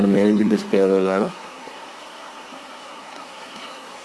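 Steady, even background noise of a container ship's engine-room machinery, heard alone after a man's voice in the first second and a half.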